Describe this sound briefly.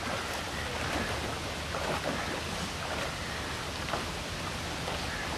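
Pool water splashing and lapping as a person swims.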